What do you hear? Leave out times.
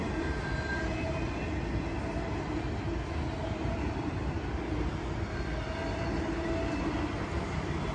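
Freight train of autorack cars rolling steadily past, its wheels running on the rails.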